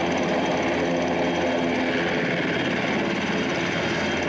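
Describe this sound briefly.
NHIndustries NH90 helicopter's twin turboshaft engines and main rotor running at full power as it lifts off and departs: a loud, steady rotor drone with engine whine.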